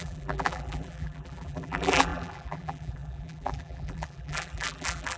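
Handling sounds from applying paint protection film by hand: a short hissing rub about midway, then a quick run of taps or ticks near the end, over a steady low hum.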